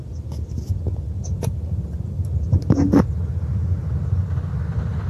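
Light clicks and two sharp knocks close together about two and a half seconds in, from fingers handling a clear plastic frog case, over a low wind rumble on the microphone.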